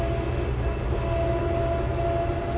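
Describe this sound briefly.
A 2003 New Flyer D40LF diesel transit bus under way, heard from inside the cabin.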